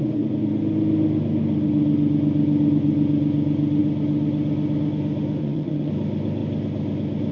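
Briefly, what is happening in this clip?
Nissan 370Z's 3.7-litre V6 idling after a cold start, heard at the custom 3-inch single side-exit exhaust.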